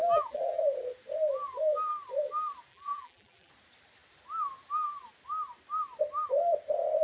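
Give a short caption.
Spotted dove cooing in bursts of about five quick coos.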